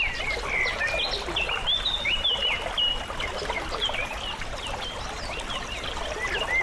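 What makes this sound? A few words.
songbird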